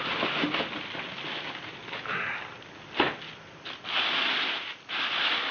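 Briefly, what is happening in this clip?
Plastic bag wrapping crinkling and rustling as it is handled and pulled off a laser printer.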